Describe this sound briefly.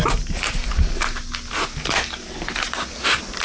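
Micro pig rooting with its snout through a basket of small white pebbles.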